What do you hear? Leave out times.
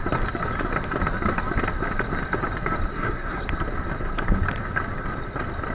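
A crowd walking, with many irregular footsteps and small clicks, over a steady high-pitched drone.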